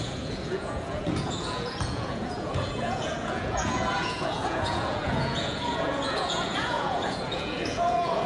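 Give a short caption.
Basketball bouncing on a hardwood gym court during play, with spectators talking throughout in a large gym.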